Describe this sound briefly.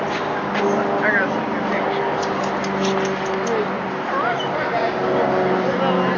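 A steady low mechanical hum, like an idling engine or machinery, with a few short high chirps and faint voices in the background.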